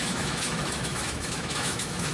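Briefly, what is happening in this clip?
Steady mechanical hum of air conditioner condensers and exhaust fans.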